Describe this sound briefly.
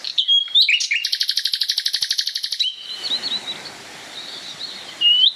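Songbirds singing in the trees: a busy mix of sweeping chirps and fast trills.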